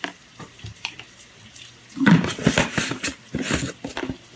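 A plastic tub of protein powder being handled and turned close to the microphone: a quiet start with a few small clicks, then a cluster of knocks and rustling about halfway through.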